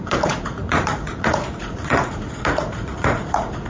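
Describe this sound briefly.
Table tennis backhand rally.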